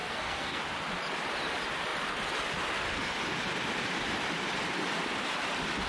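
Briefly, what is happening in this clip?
Small waves washing up and lapping on a sandy beach, a steady hiss of gentle surf.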